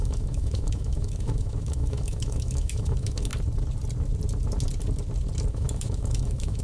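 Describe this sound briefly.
Wood fire burning: a steady low rumble of flame with frequent small crackles and pops scattered throughout.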